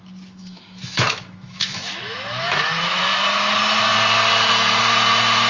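Electric heat gun switched on about one and a half seconds in after a few handling clicks: its fan spins up with a rising whine, then runs steadily with a blowing rush while it warms to about 500 degrees for shrinking heat-shrink tubing.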